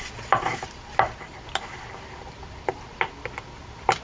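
A small metal tool clicking and scraping against a Daiwa spinning-reel spool while picking off a leftover scrap of monofilament line: about six sharp, irregular clicks.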